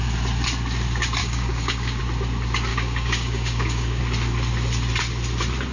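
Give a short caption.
SANY mini excavator's diesel engine running steadily while the machine works through bamboo and brush.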